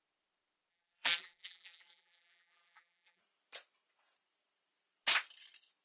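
Two loud shots from a Hammerli Pneuma .22 air rifle, about four seconds apart, each striking a die-cast toy car. Each shot is followed by a short clatter of the hit car and debris skittering across the hard floor, and a single sharper click falls between the shots.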